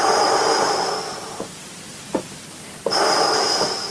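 A woman breathing deeply and audibly during a Pilates exercise: two long breaths, the first at the start and the second about three seconds in, each carrying a thin whistle.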